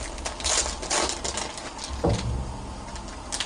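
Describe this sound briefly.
Foil wrappers of Panini Prizm basketball card packs being torn open and crinkled by hand, heard as a series of short, faint crackling rips.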